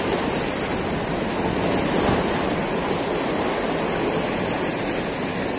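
Sea surf washing over and around shoreline rocks, a steady rushing of breaking waves.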